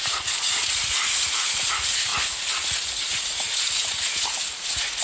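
Footsteps and a dog's paws walking through dry fallen leaves: a run of small, uneven crunches and rustles.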